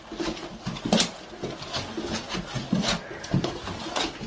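A small dog running in tight circles on a hard floor: its paws and claws patter and scrabble, with a sharper click or knock about once a second.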